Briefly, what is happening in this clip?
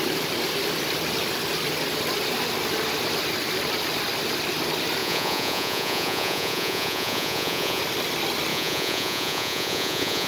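Artificial rock waterfall giving a steady rush and splash of falling water.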